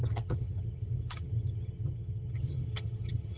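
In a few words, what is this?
makeup handling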